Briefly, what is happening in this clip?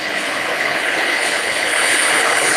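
Turbine-powered RC model helicopter in flight: the high whine of its small gas turbine over rotor noise.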